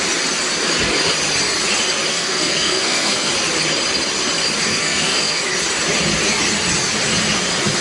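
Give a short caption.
Handheld grinder with a vacuum dust shroud, grinding steadily and without a break on a concrete floor over a high, even whine.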